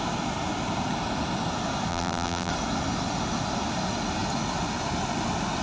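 Steady outdoor rushing noise, even and unbroken, with no distinct events.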